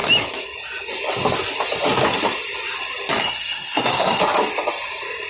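Flat bean pods being dropped by hand into a pan of boiling water and settling in it: a few irregular soft knocks and splashes against the pan, over a faint steady hiss.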